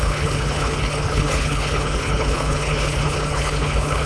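A vehicle engine idling steadily, a constant low hum with an even rumble underneath.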